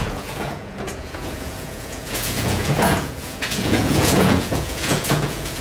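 Plastic wrapping rustling and crinkling, with a few light knocks as plastic parts are moved about. The rustling grows louder about two seconds in and goes on to near the end.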